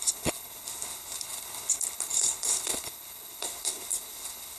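Schnauzer licking yogurt from a plastic cup: soft, faint licking, then a quick run of sharp clicks about two seconds in and two more a second later.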